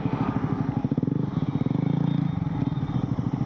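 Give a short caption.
Bajaj Pulsar N250's single-cylinder engine running as the motorcycle pulls away and rides on, its pitch shifting as it goes through the gears, with wind and road noise over the handlebar-mounted camera.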